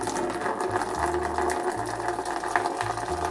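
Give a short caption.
Coolant water from a custom PC water-cooling loop draining out of the case's bottom drain port through a length of tubing and pouring in a steady stream into a plastic bucket, splashing and hissing. It starts suddenly as the drain valve is opened.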